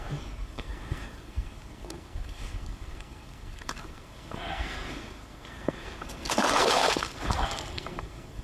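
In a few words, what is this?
fish splash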